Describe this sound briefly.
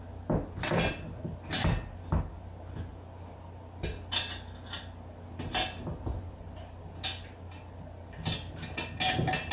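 Irregular metal clinks and knocks as a caster wheel's bolt, washers and sleeve are fitted to the steel leg of a Pittsburgh 1000 lb engine stand and snugged up by hand.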